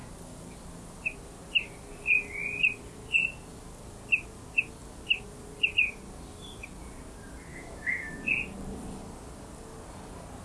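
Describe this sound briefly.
Eurasian blackbird nestlings begging from the nest.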